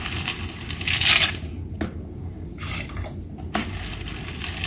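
Wet, freshly rinsed pinto beans scooped by hand from a plastic bowl into a cooking pot, with soft squishing, dripping and a few light clicks. A short rush of wet noise comes about a second in.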